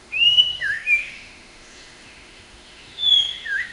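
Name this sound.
bird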